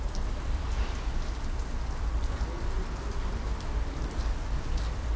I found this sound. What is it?
Soundscapes > Nature
Rainy forest
Field recording of a forest with light rain, cars can be heard in the distance
field-recording, forest, wind